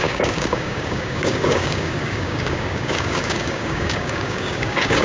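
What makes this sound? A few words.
dry leaves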